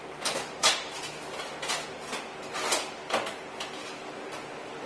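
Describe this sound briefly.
Irregular sharp clicks and knocks from hand work on a car's front end as the hood release cable and pull wire are fed through, about a dozen spread unevenly. A steady shop hum runs underneath.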